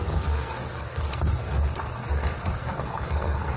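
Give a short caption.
Soy-sauce chicken simmering in a nonstick wok.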